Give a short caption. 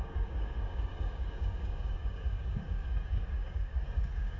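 Underwater noise picked up by an action camera in its waterproof housing while a freediver swims down.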